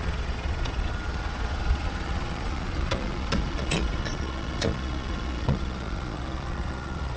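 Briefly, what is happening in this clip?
An electric truck's accessory assembly running steadily, its motor driving the air compressor for the air brakes and the power-steering pump.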